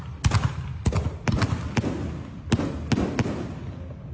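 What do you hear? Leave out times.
Fireworks going off.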